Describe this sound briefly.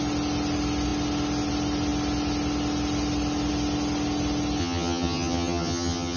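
Compressed-air paint spray gun hissing steadily as it sprays engine paint onto an engine block.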